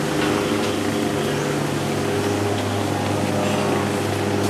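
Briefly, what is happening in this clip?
A steady, low engine drone with a constant hum.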